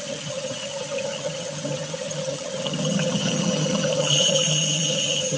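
Underwater recording with a faint steady hum; about three seconds in, a scuba diver's exhalation through the regulator sends out a rush of bubbles for a couple of seconds.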